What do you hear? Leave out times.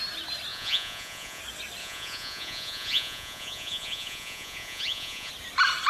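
Bird calls: four bursts of quick repeated notes, coming in two pairs, with faint chirps between them.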